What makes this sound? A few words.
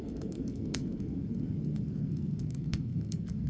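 wind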